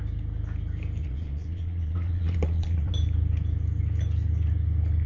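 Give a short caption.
A cat crunching dry kibble.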